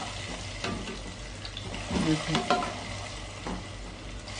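A tadka of onions and garlic fried in hot oil sizzling steadily after being poured onto cooked lentil daal, with several light clinks of a metal ladle against the steel pans.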